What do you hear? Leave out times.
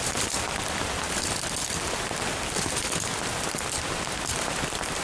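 Steady rain falling, with single drops ticking sharply here and there.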